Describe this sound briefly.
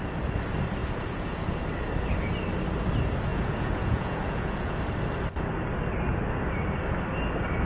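Steady city street noise as a Basel BVB tram rolls slowly toward the gate on its tracks.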